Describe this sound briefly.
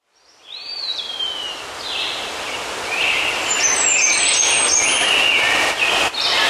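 Bird calls, curving whistles and chirps, over a steady rushing hiss.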